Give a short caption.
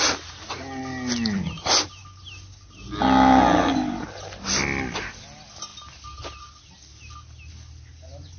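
A herd of zebu-type cattle, cows and calves, mooing.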